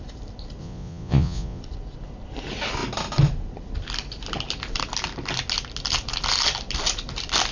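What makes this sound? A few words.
card wrapper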